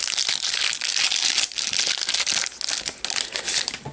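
Foil trading-card pack wrapper crinkling as it is torn open and handled: a dense run of crackles that stops just before the end.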